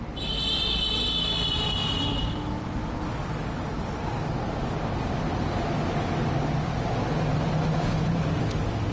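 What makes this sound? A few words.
kitten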